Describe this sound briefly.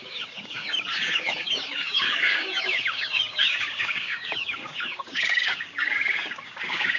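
A large flock of young native chickens clucking and cheeping continuously in a dense chatter.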